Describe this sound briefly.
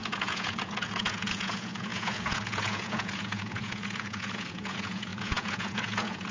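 Double-shaft scrap shredder's interlocking cutter blades crushing and tearing mixed plastic and metal scrap: a dense, continuous cracking and snapping over a steady motor hum.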